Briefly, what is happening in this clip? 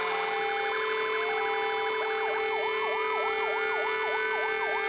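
Several fire engine sirens sounding at once: a slow wail rising and falling, a two-tone hi-lo, and fast warbling yelps, over a steady tone.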